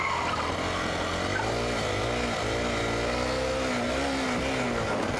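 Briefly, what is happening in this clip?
Police motorcycle's engine, heard from the bike under hard acceleration, its pitch climbing through each gear and dropping back at every shift, over heavy wind rush on the microphone.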